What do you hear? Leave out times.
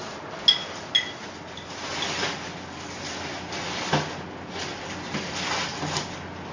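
Metal forks clinking and scraping on a ceramic plate: a string of sharp clinks, some with a brief high ring.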